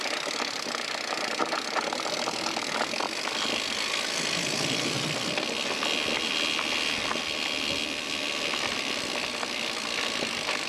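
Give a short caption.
Steady rushing noise of riding a mountain e-bike on a trail: wind on the microphone and the tyres rolling over the ground.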